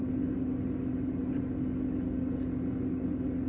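Steady low hum over a faint even hiss, the constant background of a small room with a running appliance. There are faint small ticks about two and a half seconds in.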